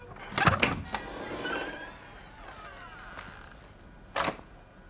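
Front-door hardware: a metallic clatter about half a second in, with a short ringing, creaking tail, as the letterbox flap and door are worked. A single sharp click follows at about four and a half seconds.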